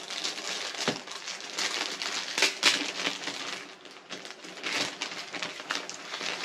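A clear plastic packaging bag and paper sheets crinkling and rustling as they are unfolded and handled, in irregular bursts.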